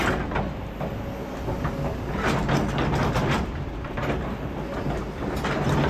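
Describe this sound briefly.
Kobelco crawler excavator's diesel engine running steadily under load.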